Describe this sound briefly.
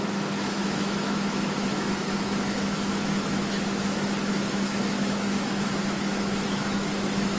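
Steady hum of running machinery, a constant low tone over a faint even hiss.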